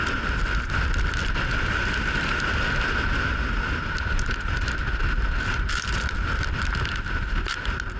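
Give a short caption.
Strong wind buffeting the microphone of a camera on the deck of a sailing catamaran in very strong trade winds, with water rushing past the hulls. A steady high-pitched whine runs underneath.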